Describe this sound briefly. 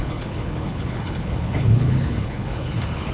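Steady city street traffic rumble.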